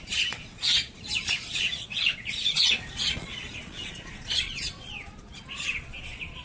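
A flock of mynas and crows calling with many short chirps and squawks, with wings flapping as the birds take off. A loud rush of noise near the end.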